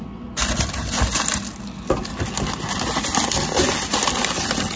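Tissue paper crinkling and rustling as hands rummage in a cardboard gift box, starting about half a second in, with many small crackles.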